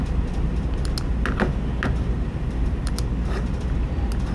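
Sharp clicks from a computer mouse and keyboard being worked at a desk, over a steady low hum. The loudest are three clicks close together about one and a half to two seconds in, with a few fainter ticks later.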